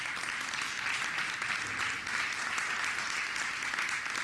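Audience applauding, a dense, steady clapping from many people.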